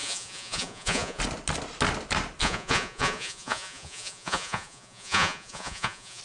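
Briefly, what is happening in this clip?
Sticky sweet-pumpkin glutinous rice dough for injeolmi being squished, pressed and slapped by gloved hands on a tray.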